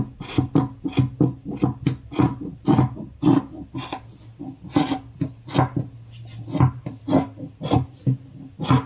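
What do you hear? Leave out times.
Scissors cutting through fabric.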